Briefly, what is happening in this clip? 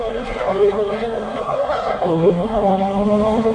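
GTO-VVVF traction inverter of an Osaka Municipal Transportation Bureau 66 series (early-production) train whining as it accelerates.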